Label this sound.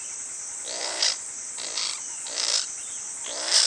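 ferret-badger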